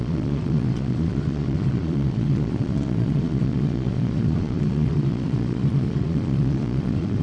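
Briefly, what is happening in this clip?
Steady cabin noise of a jet airliner in cruise flight, heard from inside the cabin: an even, low rumble of engines and airflow that does not change.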